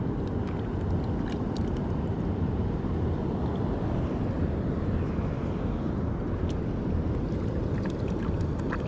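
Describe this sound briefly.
Steady wind rumbling on the microphone over waves washing across a shallow reef, with a few faint clicks scattered through.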